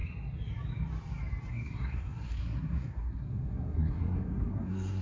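Steady low rumble of wind on the microphone, with a few faint, short bird chirps.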